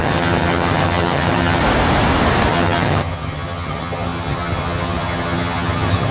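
A steady, loud rushing noise with no distinct events in it, dropping to a lower level about three seconds in.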